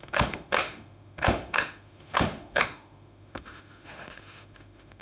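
Shiny Printer S-842 self-inking stamp pressed onto paper three times. Each press gives a pair of sharp plastic clacks about a third of a second apart as it is pushed down and springs back up. A single fainter click follows about a second after the last press.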